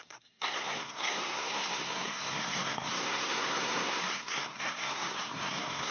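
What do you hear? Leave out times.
HPI WR8 Flux brushless electric RC rally car driving fast on asphalt, heard from on its own chassis: motor and drivetrain whine mixed with tyre and chassis rattle noise, with a constant high whine.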